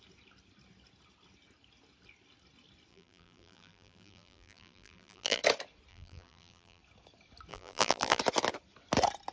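Toy cars dropping into pool water: a faint trickle of water, then a loud splash about five seconds in, a rapid clattering run of splashes just before nine seconds, and another sharp splash a second later.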